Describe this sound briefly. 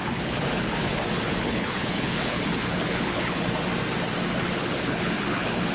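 Steady hum and hiss of a seawater holding tank's pumps and aeration running, level and unchanging.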